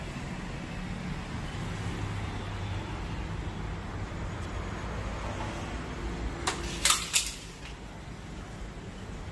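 Steady low room hum, with three or four sharp clicks close together about six and a half seconds in.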